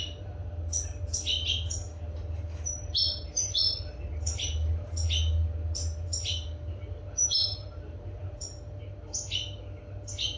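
European goldfinch singing: a quick, continuous run of short, bright twittering notes mixed with downward-sliding calls, over a steady low hum.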